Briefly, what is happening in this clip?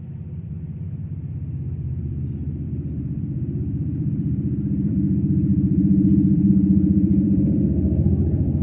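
Aerosol spray-paint can hissing in two bursts.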